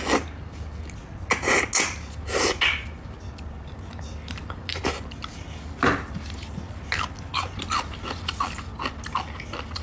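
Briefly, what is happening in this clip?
Close-miked eating sounds of braised beef bone marrow and meat being bitten and chewed: irregular wet smacks and clicks.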